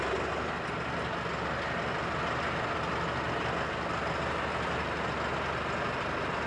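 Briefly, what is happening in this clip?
Mahindra 8560 diesel tractor engine working hard under full load as the tractor pulls against a chained load cell, with its tires spinning on the sandy concrete floor.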